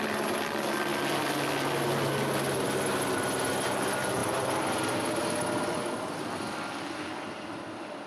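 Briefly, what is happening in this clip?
Aérospatiale AS350B Écureuil helicopter at full power lifting off and flying close past, its single turbine whining over the beat of the rotor blades.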